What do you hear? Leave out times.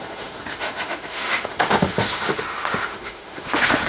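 Rustling, shuffling handling noises in a small room, coming in several irregular bursts.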